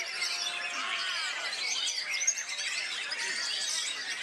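Many caged white-rumped shamas singing at once: a dense, continuous tangle of overlapping whistled and chattering phrases.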